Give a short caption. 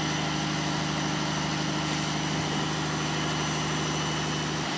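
Small model boat's motor running steadily with an even, engine-like hum.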